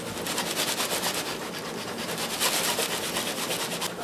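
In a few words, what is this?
cloth rubbing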